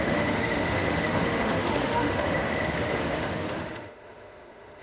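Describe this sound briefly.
English Electric Class 37 diesel locomotive's V12 engine running as the locomotive pulls away, with a steady high turbocharger whistle over the engine note, slowly fading as it recedes.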